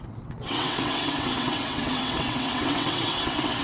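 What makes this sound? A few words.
power tool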